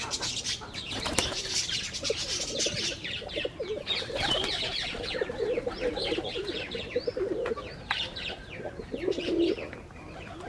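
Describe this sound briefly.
Domestic pigeons cooing over and over, with wing flaps and high, thin chirps mixed in.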